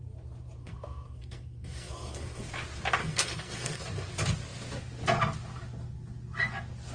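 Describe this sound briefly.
Handling noise as cables are worked by hand around a solar charge controller.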